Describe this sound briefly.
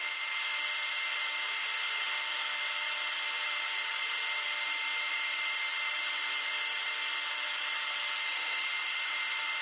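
CNC router with a 1.7 kW, 18,000 rpm spindle milling a PVC block with a 10 mm cutter: a steady high whine over a continuous cutting hiss.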